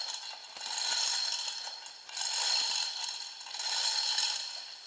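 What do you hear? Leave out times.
Hand-chain hoist being worked to let a heavy band saw wheel down, its chain and ratcheting gear clattering steadily. It comes in three long runs.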